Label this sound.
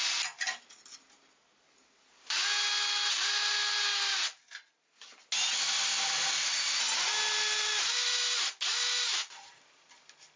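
cordless drill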